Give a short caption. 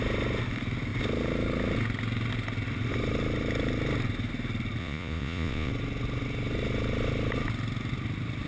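Quad bike engine running close under the rider.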